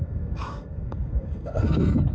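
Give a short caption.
A man breathing hard through push-ups.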